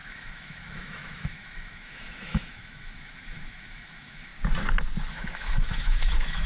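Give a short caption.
Fishing rod and spinning-reel handling.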